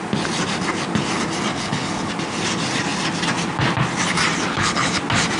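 Chalk scratching faintly on a chalkboard as words are written, with a few sharp chalk taps in the second half.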